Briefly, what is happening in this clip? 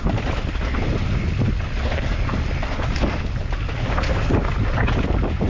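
Mountain bike riding down a rough trail, with wind rumbling on the microphone and frequent short knocks and rattles from the bike over the ground.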